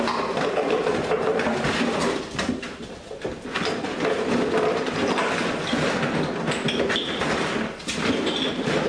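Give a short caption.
A litter of young puppies play-growling and whimpering as they wrestle and tug, mixed with knocks and clatter of plastic jugs and toys on a tile floor.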